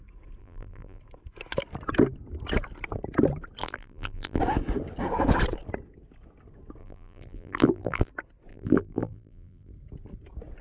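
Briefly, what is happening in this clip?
Sea water sloshing and splashing around a camera held at the surface, with irregular splashes and gurgles as it rides the small waves and dips under.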